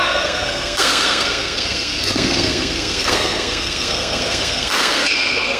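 Badminton rally: racket strikes on the shuttlecock about once a second, with short high squeaks of court shoes, over a steady low hum of hall noise.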